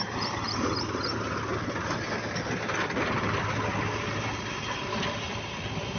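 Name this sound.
tractor engine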